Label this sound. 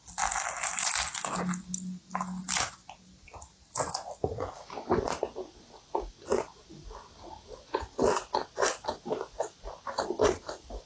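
eating pastry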